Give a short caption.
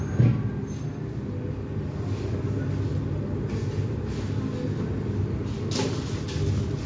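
Steady low machine drone of kitchen equipment.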